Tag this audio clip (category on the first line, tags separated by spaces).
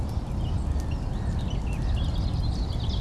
Soundscapes > Nature
ambience birds field recording nature